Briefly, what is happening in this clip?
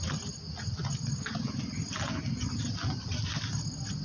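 Night insects, crickets, trilling steadily at two high pitches. Scattered sharp clicks and knocks come over them.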